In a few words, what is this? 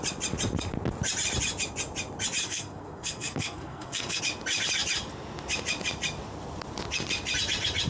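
jay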